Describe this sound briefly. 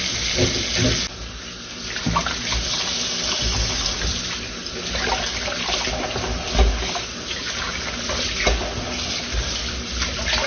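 Tap water running into a sink, with small knocks and clicks of things being handled.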